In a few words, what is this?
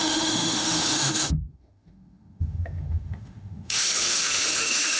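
cordless drill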